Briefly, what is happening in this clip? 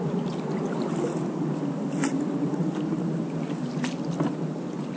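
River water rippling and lapping around an inflatable PVC boat drifting downstream.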